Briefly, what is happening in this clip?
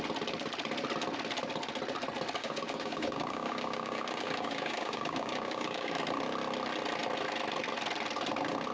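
Suzuki DF 2.5 single-cylinder four-stroke outboard running steadily with its lower unit in a bucket of water, on a carburettor newly fitted with larger main and pilot jets.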